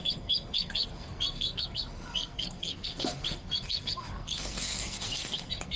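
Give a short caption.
Domestic chicken chick peeping.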